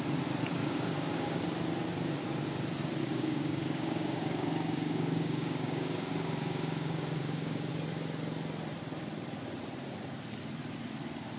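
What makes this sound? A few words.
engine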